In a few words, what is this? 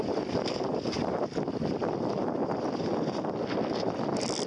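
wind noise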